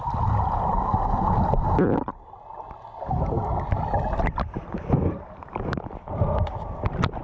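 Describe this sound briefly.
Muffled underwater sound heard through a waterproof camera housing: water swirling and gurgling, with many scattered sharp clicks and knocks.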